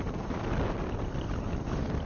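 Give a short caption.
Steady wind rush on the microphone of a moving vehicle, mixed with road and engine noise.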